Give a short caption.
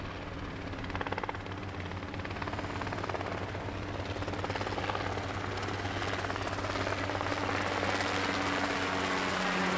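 Light helicopters flying past.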